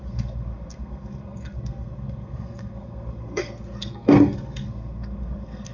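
Small clicks and taps of eating and handling food at a table, over a faint steady hum. Two sharper, louder sounds come about three and four seconds in, the second the loudest.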